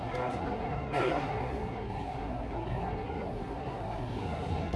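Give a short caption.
Weight-stack exercise machine in use: a steady rumble with a faint hum, and a few light metallic clinks now and then.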